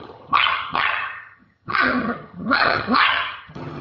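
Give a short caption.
A puppy barking in short, high yaps, about ten in quick succession.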